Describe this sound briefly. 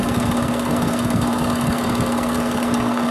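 Film projector running: a steady motor hum with a fast clattering rattle from the film mechanism.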